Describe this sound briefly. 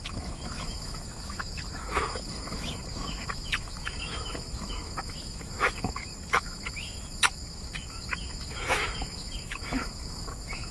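Close-up sounds of a person eating fish and rice with the fingers.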